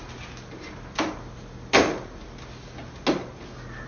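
Three sharp clicks about a second apart as the snap-in clips along the edge of a 60-inch Samsung LED TV's panel frame are pried loose by hand. The middle one is the loudest.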